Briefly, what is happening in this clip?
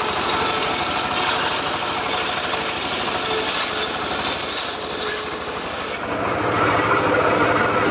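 Homemade table circular saw driven by a stationary diesel engine, ripping a teak plank with a steady, loud cutting noise.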